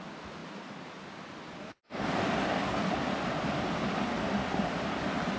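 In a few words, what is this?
ambient noise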